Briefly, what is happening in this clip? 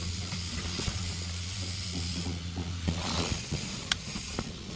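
A green tarp rustling and crackling as it is handled.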